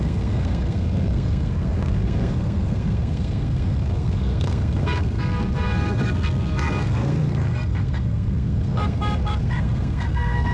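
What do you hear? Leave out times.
Traffic: a loud, steady low rumble.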